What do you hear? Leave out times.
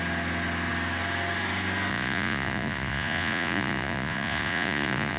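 Mitsubishi Triton's 2.4-litre four-cylinder turbo-diesel running in park, revved up and down over and over and held around 3,000 rpm.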